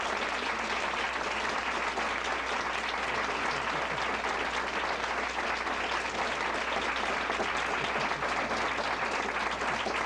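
A small seated audience applauding with steady clapping.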